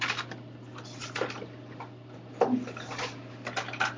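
A boxed doll's cardboard-and-plastic packaging being picked up and moved about close to the microphone: a string of irregular rustles, clicks and knocks.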